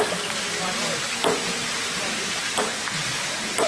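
Table tennis rally: a ping-pong ball's sharp ticks off paddles and table, four of them about a second and a quarter apart, over a steady hiss.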